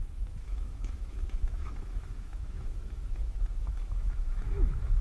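Footsteps on dry dirt with a few faint clicks, over a low, uneven rumble on the microphone.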